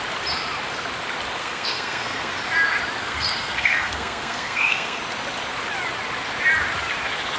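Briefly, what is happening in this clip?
Long-tailed manakins calling during their courtship dance display.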